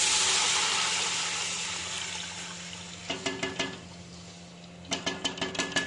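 Water poured into hot oil and browned fried onions in a metal pot, setting off a loud hiss and splash that starts suddenly and dies down over a few seconds. A slotted metal spoon then clinks against the pot in two short runs as the mixture is stirred.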